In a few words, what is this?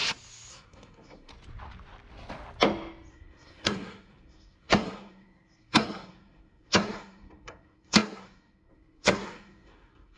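hammer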